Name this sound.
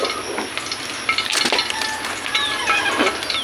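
kindling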